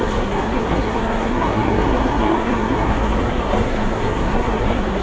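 Steady running noise inside a moving SMRT C151 metro train carriage: a low rumble with a faint steady whine over it.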